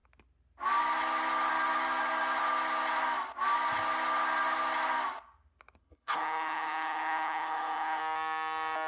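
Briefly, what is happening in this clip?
Recorded steam whistle sounds played through a small dual sugar-cube speaker, driven by an Adafruit Audio FX Mini soundboard and a 2.5 W mono amp.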